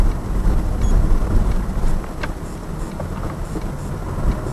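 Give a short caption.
A car's low engine and road rumble heard from inside the cabin while it waits in traffic.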